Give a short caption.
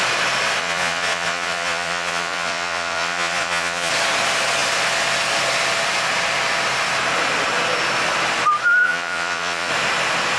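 Steady rushing background noise.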